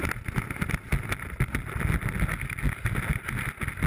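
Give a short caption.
Wind and snow rushing over a ski-mounted GoPro while skiing through powder: a loud, uneven rumble with a steady hiss above it.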